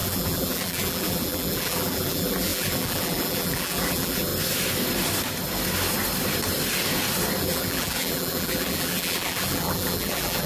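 A hand mixing a dry, crumbly flour-and-butter mixture into dough in a plastic bowl: irregular soft scraping and rubbing strokes about once a second, over a steady hiss.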